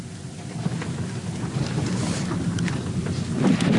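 Low, steady rumble of a car moving slowly, heard from inside the cabin, with a few short knocks near the end.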